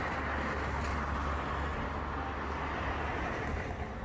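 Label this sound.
wind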